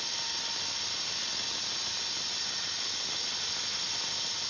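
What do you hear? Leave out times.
Homemade sawmill attachment's saw cutting through a timber board to make feather-edge boards: a steady, high hiss of the blade in the wood with a mechanical rattle.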